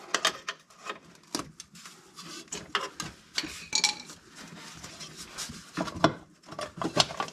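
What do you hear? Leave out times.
Irregular metal clinks, knocks and scraping as a screwdriver pries the wire bail clip off and the stamped-steel valve cover is worked loose from the cylinder head of an air-cooled VW engine.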